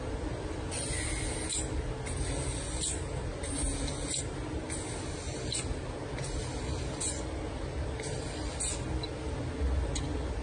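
Butane refill can pressed onto an inverted torch lighter's fill valve in short pulses: a faint hiss of gas entering for about a second each time, ending in a small click as the can is let up. It repeats about seven times, roughly every second and a half.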